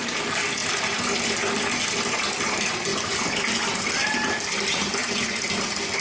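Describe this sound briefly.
Bathtub tap running steadily, water pouring into a partly filled tub.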